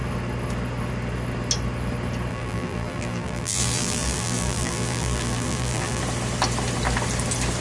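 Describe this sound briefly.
Hot oil sizzling and crackling as a flour-dusted whole rockfish (arakabu) deep-fries in a pot.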